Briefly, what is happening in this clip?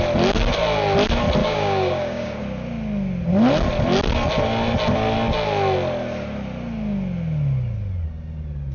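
BMW E92 M3's S65 V8 through an M Performance exhaust, revved in about a dozen sharp throttle blips, in pairs and short runs. Each blip rises quickly and falls back to idle.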